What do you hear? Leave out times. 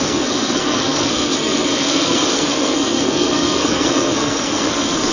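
Bell 206 JetRanger helicopter's turbine engine running on the ground with the main rotor turning: a steady, dense engine and rotor noise.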